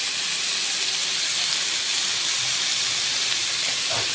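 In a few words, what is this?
frying onions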